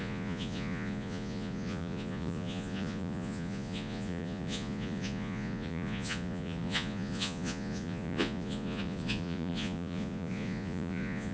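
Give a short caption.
People eating fried rice and fried chicken from ceramic plates: scattered sharp clicks and taps of fingers and a fork against the plates, over a steady low hum.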